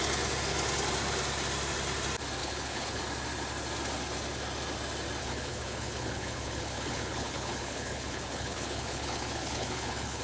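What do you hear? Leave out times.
Combine harvester engine and machinery running steadily as the unloading auger empties threshed sunflower seed.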